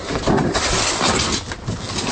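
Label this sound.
cardboard box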